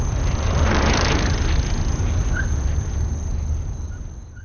Sound effects > Other mechanisms, engines, machines
bicycle rideby stereo 02
Ride by of an old Panasonic (!) 10 speed coasting down a roughly paved road. Recorded by a Tascam X8 in stereo 1 foot off the ground pointing at the pedals; so the bike pans from one side to the other as it passes. This sample has more tire sound.
chain, wheel, bike